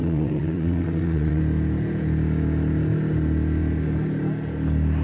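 A small open boat's engine running steadily while under way.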